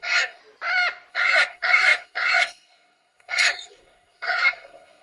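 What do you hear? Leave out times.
Rainbow lorikeet calling: short, harsh squawks repeated in quick runs of several calls at a time, with brief pauses between runs.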